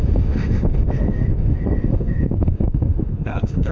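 Wind buffeting the microphone of a harness-mounted camera in flight on a tandem paraglider, with a variometer sounding three short beeps at one steady pitch between about one and two and a half seconds in, its signal for lift.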